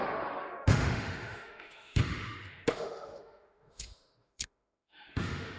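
A basketball bouncing on a court: about seven sharp, irregularly spaced thuds, each trailing off over about a second.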